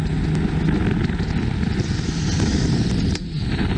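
Diesel long-tail racing boat engine running hard at speed, heard from on board, a steady loud drone that dips briefly about three and a half seconds in.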